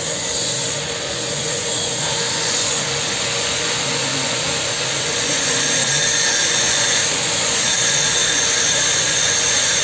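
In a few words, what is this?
power tool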